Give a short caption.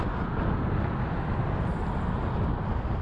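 Steady wind rumble on the microphone of a camera riding along on a moving bicycle, mixed with road traffic noise.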